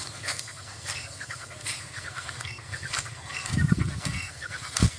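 Hand sickle slicing through dry, ripe wheat stalks: crisp snaps and crackling rustle as each handful is cut, with a couple of low thuds in the second half. Birds chirp in quick runs in the background.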